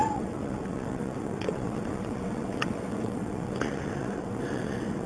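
A cat gives one short meow about half a second in, over a steady hiss, followed by a few faint clicks.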